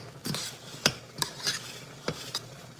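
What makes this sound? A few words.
pot stirring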